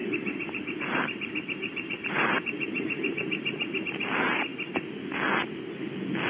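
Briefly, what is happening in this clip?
Barn owlets' begging hisses.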